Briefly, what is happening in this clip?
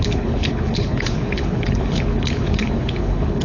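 A piglet chewing and smacking its lips on a mouthful of food: a run of irregular, quick wet clicks, over a steady low background hum.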